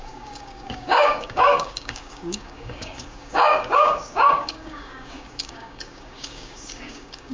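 A dog barking: two barks, then three more a couple of seconds later.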